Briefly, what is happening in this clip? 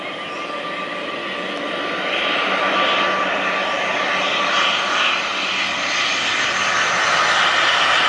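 ATR 72 twin-turboprop airliner landing and passing close by.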